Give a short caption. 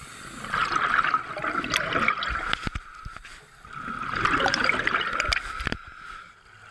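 Scuba diver breathing through a regulator underwater.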